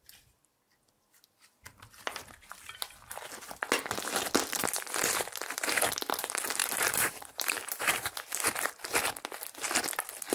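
Hands squeezing and folding thick beige slime (clear slime with makeup mixed in), giving a dense, irregular run of wet crackles and sharp pops. It starts about one and a half seconds in after near silence.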